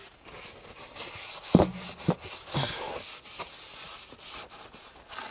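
Paper towel being rubbed over the face of a new brake disc, cleaning off its residue with brake cleaner, in irregular strokes. A few sharp knocks come with the handling, the loudest about one and a half seconds in.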